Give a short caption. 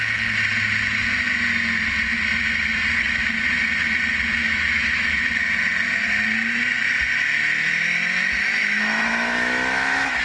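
Sport motorcycle engine running on the move, its pitch falling and rising several times.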